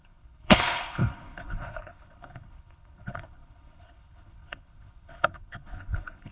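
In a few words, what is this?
rifle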